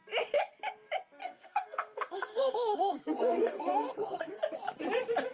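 Baby laughing hard in quick runs of giggles that build into a belly laugh, with high squeals about two and a half seconds in.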